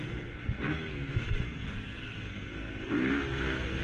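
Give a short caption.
Dirt bike engine under hard riding.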